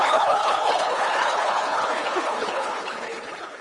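Studio audience laughing and applauding at a punchline. It starts loud and dies away over the few seconds.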